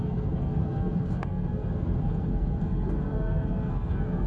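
Airbus A319 takeoff roll heard from inside the cabin: the jet engines at takeoff power and the runway rumble make one loud, steady, low roar. A single sharp click is heard about one and a half seconds in.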